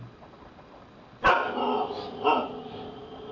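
Siberian husky barking twice. The first bark is sudden and loud about a second in, the second comes about a second later, and each trails into a held, pitched note.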